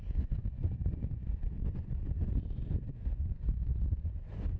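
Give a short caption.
Riding noise from an Aprilia SR 150 scooter moving through city traffic: a low, choppy wind rumble on the microphone over the scooter's single-cylinder engine running at a steady pace.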